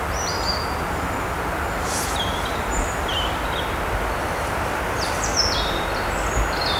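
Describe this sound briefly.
Scattered short, high bird chirps over a quiet, steady outdoor hush.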